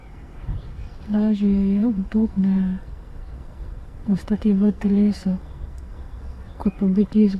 tree crown poems, Piramida - horror of first word, silence of last word